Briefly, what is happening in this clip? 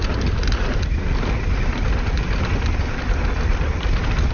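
Wind buffeting an action camera's microphone as a mountain bike rolls fast down dirt singletrack. Underneath are tyre rumble and scattered clicks and rattles from the bike over bumps.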